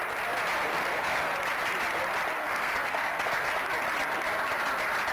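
Crowd applauding: steady, dense hand-clapping with no break.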